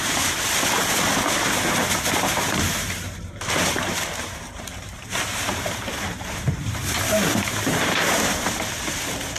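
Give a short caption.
Plastic garbage bags rustling and crinkling as trash in a dumpster is pushed around and pulled apart, in irregular swells of louder crunching.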